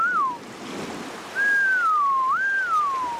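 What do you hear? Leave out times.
A person whistling a short wandering tune close to the microphone: a single clear note sliding up and down in two phrases.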